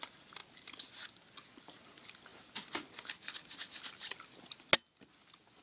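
Chewing gum close to the microphone: irregular small wet clicks and smacks of the mouth, with one sharp louder click about five seconds in.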